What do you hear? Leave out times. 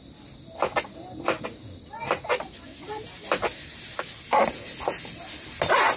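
Kitchen knife chopping peeled squash on a plastic cutting board.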